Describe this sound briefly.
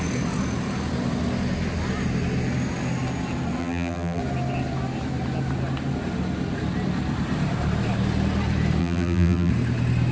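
Engines of modified race pickup trucks running at low speed as the trucks drive slowly past one after another. A steady low engine hum swells and fades as each truck passes.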